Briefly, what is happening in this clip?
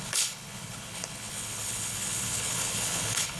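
Consumer ground fountain fireworks spraying sparks with a steady hiss, broken by several sharp single pops.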